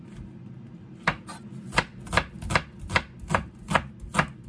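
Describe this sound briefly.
Knife chopping garlic cloves on a wooden cutting board: three runs of sharp knocks, the last run faster, over a steady low hum.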